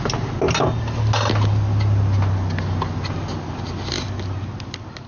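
Light, scattered metallic clicks and taps from handling tools and rear drum-brake parts, over a steady low hum that slowly fades.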